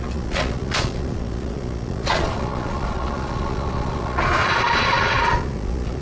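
Hospital bed being lowered and its side rail raised: a few sharp clicks and knocks in the first half, then a louder mechanical rattle-whir lasting about a second near the end.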